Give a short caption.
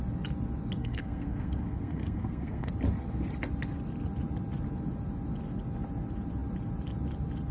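Screwdriver working the screws on a power-supply board's metal heatsink strip: scattered small metallic clicks and scrapes.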